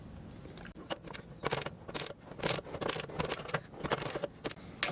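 Keyway broach being pushed through a steel bore by a press ram, its teeth cutting with a series of sharp metallic clicks, about two a second. This is a final light pass behind a thin shim, so each tooth takes only a little metal.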